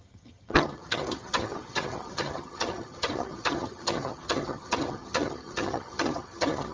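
Janome DC2010 computerised sewing machine stitching slowly through fabric, starting about half a second in: a low motor hum with an even click of the needle mechanism at each stitch, about two and a half a second.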